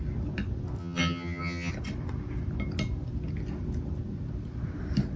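Chopsticks clicking faintly against a plate, a few scattered taps spread over several seconds.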